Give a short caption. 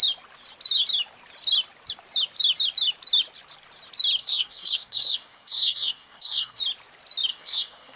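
A colony of kecial kuning (yellow white-eyes) chirping together in fast, busy runs of short, high chirps, with brief lulls now and then. This is a colony-call recording used as a masteran, played to coax caged white-eyes into calling and opening their beaks.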